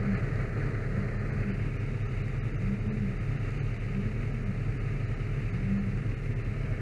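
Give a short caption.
Fire apparatus engine running steadily with a low drone.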